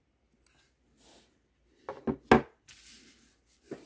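Handling noise as a small alarm clock is set down on a wooden tabletop: a few short knocks, the loudest about two and a half seconds in, with soft rubbing between them and two more knocks near the end.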